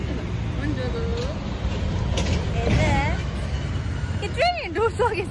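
Low, steady engine rumble of a bus and street traffic, with people talking over it.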